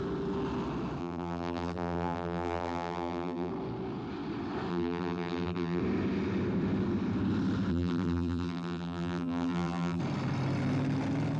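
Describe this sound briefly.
Engines of a convoy of army trucks and a jeep running steadily as they drive along a gravel track.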